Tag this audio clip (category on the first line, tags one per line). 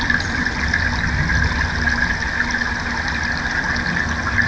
Soundscapes > Nature
natural-soundscape
data-to-sound
raspberry-pi
weather-data
field-recording
soundscape
Dendrophone
modified-soundscape
sound-installation
alice-holt-forest
nature
phenological-recording
artistic-intervention